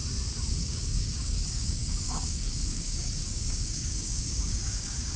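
Steady, high-pitched chorus of insects in the trees, unchanging throughout, over a low rumble of wind on the microphone.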